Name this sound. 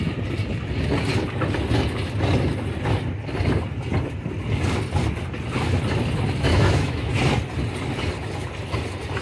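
traffic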